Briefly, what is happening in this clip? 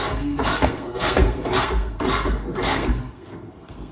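Ratchet wrench being worked to tighten a bolt on a metal TV wall-mount bracket.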